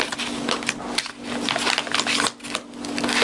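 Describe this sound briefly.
Brown paper mailing package crinkling and rustling as hands work at it, with many small sharp clicks and scrapes.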